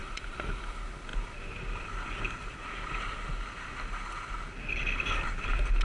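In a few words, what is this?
skis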